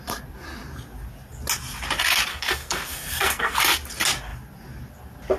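Handling noise: a couple of sharp clicks, then a run of short crackling rustles about one and a half to four seconds in.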